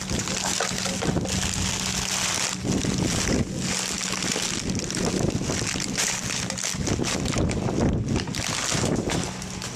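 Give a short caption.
Full plastic garbage bags crackling and crunching as a foot stomps them down into a wheeled trash bin, in repeated irregular bursts.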